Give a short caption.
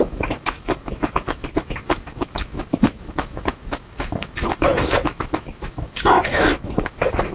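Close-miked chewing of a chocolate-coated ice cream bar: a steady fine crackle of the hard chocolate shell breaking between the teeth.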